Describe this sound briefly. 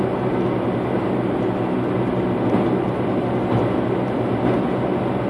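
Steady road and engine noise heard from inside a moving car.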